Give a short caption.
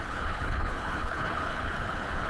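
Bicycle rolling fast along a dirt forest trail: a steady low rumble from the tyres and frame, with a few light clicks and rattles.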